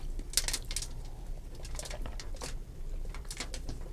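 Eating at a seafood boil: irregular sharp crackles and wet clicks as boiled crab and lobster shells are picked apart by hand.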